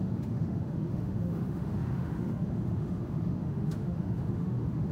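Steady low drone of an Airbus airliner's cabin in flight, the engine and airflow noise heard from a passenger seat.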